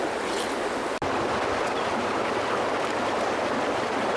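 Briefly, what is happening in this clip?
Steady rush of a small creek's flowing water, with a few faint taps.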